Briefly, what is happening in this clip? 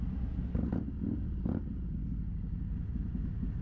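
Harley-Davidson Milwaukee-Eight 114 V-twin engine of a 2021 Road King Special running steadily under way at low speed, heard from the rider's position, with occasional sharp clicks.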